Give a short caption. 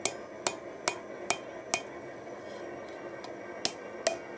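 A hand hammer strikes a hot leaf-spring steel knife blank on an anvil in five quick bursts of three to five blows, each blow a sharp hit with a brief ring. A steady rushing noise runs underneath.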